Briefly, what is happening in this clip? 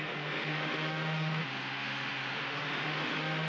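Land Rover engine running hard under acceleration, its pitch stepping down at gear changes and climbing again as it revs.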